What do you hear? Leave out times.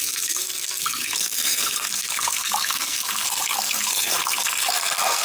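Water running from a bathroom sink tap and splashing into the basin over a small plastic doll held in the stream.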